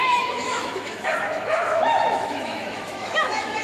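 A dog barking a few times over the chatter of people.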